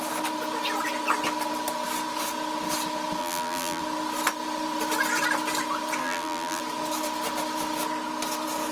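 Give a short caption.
Wide drywall scraper rasping wet popcorn texture off a ceiling, with crumbly debris pattering down and a few sharper ticks, over a steady mechanical hum.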